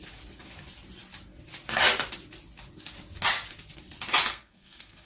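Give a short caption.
Three short rasps of clear adhesive tape being pulled off its roll to bind the gathered centre of a paper fan, with paper rustling between them.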